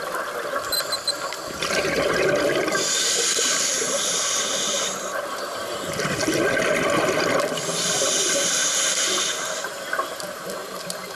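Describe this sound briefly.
A scuba diver breathing through a regulator underwater.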